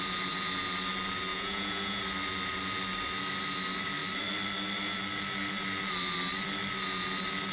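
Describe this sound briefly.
Electric tricopter's motors and propellers whining steadily, heard through its onboard camera.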